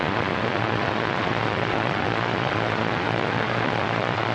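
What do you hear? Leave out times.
Steady rushing static from a CB radio's speaker on receive on channel 28, with a faint low hum under it and no voice coming through. It is band noise on skip while the S-meter shows a weak incoming signal.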